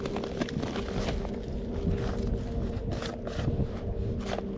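Hands stirring and pouring dry flour in a crinkly aluminium foil tray and from a paper bag: a run of scraping and rustling strokes, with several sharper crinkles in the second half. A steady low hum runs underneath.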